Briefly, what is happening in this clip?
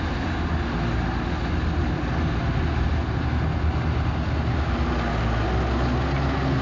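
Diesel engine of heavy earthmoving machinery, a bulldozer or excavator, running steadily under work.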